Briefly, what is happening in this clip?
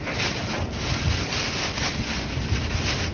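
Plastic bag rustling and crinkling in irregular surges as it is handled.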